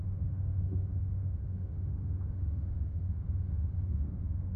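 Engine idling: a steady low rumble with a constant hum over it.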